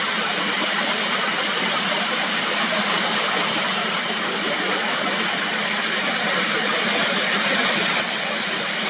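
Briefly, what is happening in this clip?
Ocean surf washing onto a sandy beach: a steady rushing hiss of small waves breaking along the shore.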